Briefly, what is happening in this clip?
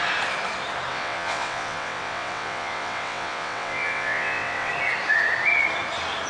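Birds chirping and singing over a steady background hiss.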